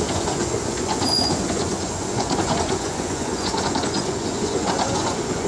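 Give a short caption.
Narrow-gauge railway passenger carriages rolling past on the track: a steady rumble of wheels with light clicking over the rail joints and a few brief high squeaks.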